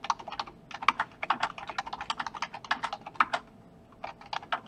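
Typing on a computer keyboard: quick runs of keystrokes, broken by a brief pause a little before the end.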